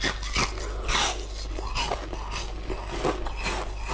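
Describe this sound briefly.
Chunks of coloured frozen ice being bitten and chewed: a dense, continuous run of crisp cracks and crunches.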